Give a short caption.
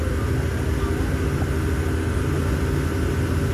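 Motor boat's engine running steadily at cruising speed, a low, even drone, over the rushing of the churned-up wake.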